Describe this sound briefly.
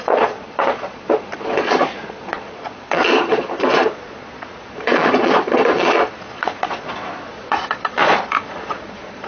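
Sharp clicks and light metallic clatter from elevator push-buttons being pressed and handled on a small metal button panel, coming in irregular clusters.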